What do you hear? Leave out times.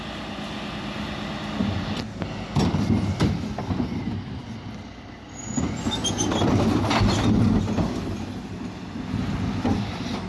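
Mercedes-Benz Econic bin lorry with a Terberg Olympus body running, with repeated knocks and clunks from its bin lift and body as recycling bins are handled.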